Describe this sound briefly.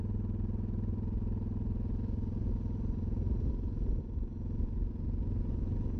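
Suzuki DR650's single-cylinder engine running as the motorcycle rides down a paved road, over a steady low rumble.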